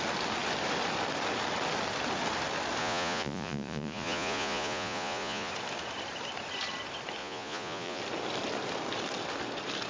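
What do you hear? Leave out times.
Racing pigeons released all at once from a transport truck's crates: the wingbeats of a large flock make a loud, dense, even rush.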